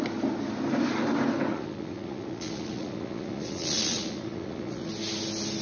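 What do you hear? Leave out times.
A steady low hum with several fixed pitches runs throughout. Over it come a few sharp clinks of a glass jar and a fork against a glass tabletop and plate.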